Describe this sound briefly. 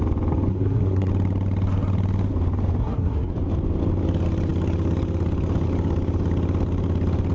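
Cruiser motorcycle engine running under way at road speed.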